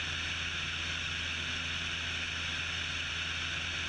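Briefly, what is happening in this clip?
Cessna 172's piston engine and propeller running steadily at climb power just after takeoff, a constant low drone under a strong, even hiss of rushing air.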